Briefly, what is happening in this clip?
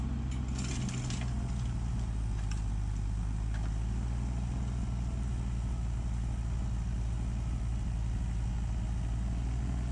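A vehicle engine running steadily.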